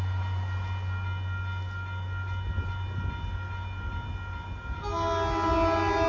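MBTA commuter rail diesel locomotive approaching the station, with a steady low engine rumble. About five seconds in, its multi-note horn sounds one chord that holds for about two seconds.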